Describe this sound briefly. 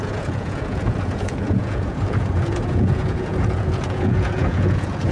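Heavy rain falling steadily.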